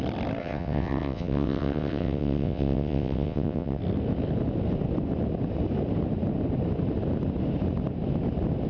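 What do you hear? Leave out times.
Enduro dirt bike engine running at speed on a dirt track, heard through a bike-mounted action camera with heavy wind buffeting on the microphone.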